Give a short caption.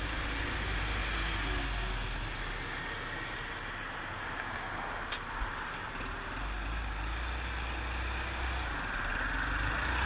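1976 Honda XL175's single-cylinder four-stroke engine running while the motorcycle is ridden, with heavy wind noise over the microphone.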